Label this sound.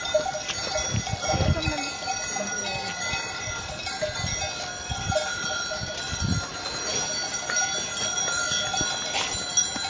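cowbell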